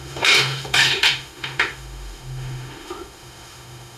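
Metal cutlery scraping and clinking against an enamel plate while cutting into a cooked egg, with three sharp clinks in the first two seconds and quieter after. A faint low hum runs underneath.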